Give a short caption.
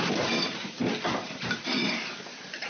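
A large dog licking and nosing a plate on a wooden floor, the plate knocking and scraping against the boards in irregular bursts.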